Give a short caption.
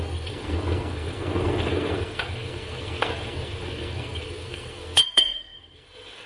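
Electric hand mixer running, its beaters whisking egg, sugar and flour batter in a glass bowl, with a steady motor hum.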